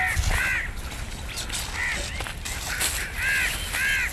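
Birds calling: short, quick up-and-down call notes, some in pairs, repeated about eight times at uneven gaps, fairly quiet over open-field background.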